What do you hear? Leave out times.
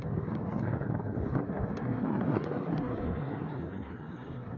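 Wind buffeting the microphone over a rough open sea: a steady, dense rushing noise.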